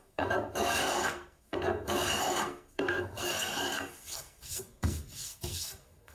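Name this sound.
hand tool on wood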